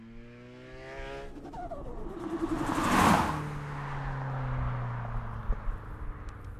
Subaru Impreza STI drive around to the left
around, drive, Impreza, STI, Subaru